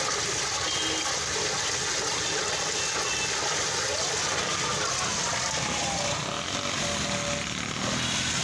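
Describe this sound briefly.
Ice and milk drink churning and sloshing steadily as a long steel ladle stirs them round a large steel pot, over continuous street noise.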